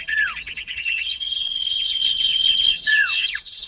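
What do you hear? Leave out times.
Recorded songbird calls played as a bird-trapping lure (pikat), the bird the title calls sirpu.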